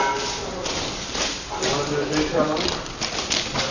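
Two children playing a hand-clapping game: a run of quick hand claps, about two or three a second, with their voices over them.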